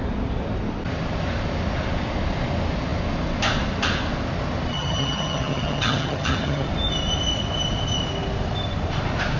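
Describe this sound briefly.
City street traffic: a steady low rumble of passing vehicles that swells a couple of times.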